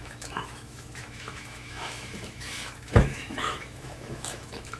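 Close-up eating sounds: scattered crackles of hard taco shells being bitten and handled, and chewing. One loud thump about three seconds in.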